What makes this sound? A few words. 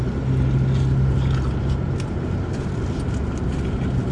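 car engine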